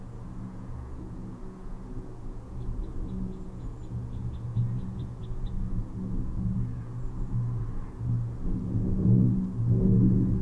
slagbaum made from long metallic pipe. small microphones places inside. mild wind.
Utenos apskritis, Lietuva